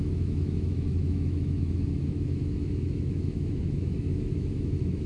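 A car engine running steadily at low revs, a deep, even sound with no revving or change.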